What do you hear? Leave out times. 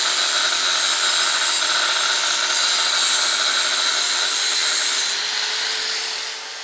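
Electric power tool cutting steel: a loud cutting hiss over the motor's whine, the pitch sagging as the tool is pressed into the work and recovering when it eases off.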